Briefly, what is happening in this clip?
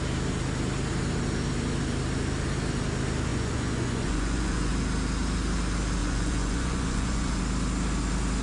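Wood-Mizer LT15 Wide portable bandsaw mill running, its band blade sawing a thick board off an ash log. A steady engine hum with a dense sawing noise over it, the sound shifting slightly a few times as the cut goes on.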